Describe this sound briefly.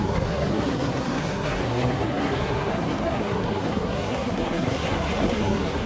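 U.S. Coast Guard MH-65 Dolphin helicopter hovering close overhead, its rotors and turbine engines running loud and steady.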